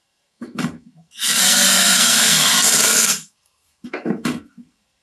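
Cordless drill-driver running steadily for about two seconds as it works a screw into a small plywood disc, with a few short knocks of handling just before and after.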